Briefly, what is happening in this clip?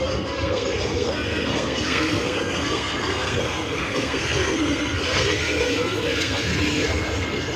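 Goods train wagons rolling past close by, a steady noise of steel wheels running on the rails that never lets up.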